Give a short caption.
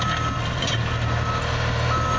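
Caterpillar skid steer's diesel engine running steadily under remote control.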